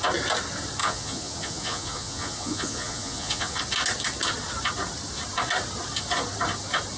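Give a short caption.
Small metallic clicks and ticks of a lock pick and tension wrench working the pins inside a pin-tumbler door lock cylinder.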